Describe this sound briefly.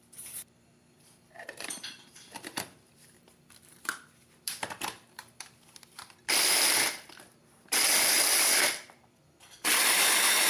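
Electric mini chopper running in three short pulses, the last the longest, grinding Oreo biscuits into fine crumbs. Before the pulses come clicks and knocks of the plastic bowl and lid being fitted.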